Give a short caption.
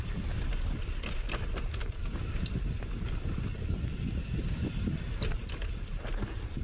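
Mountain bike riding fast down a rough dirt trail: a continuous rumble of tyres over dirt and roots, with the bike rattling and knocking throughout.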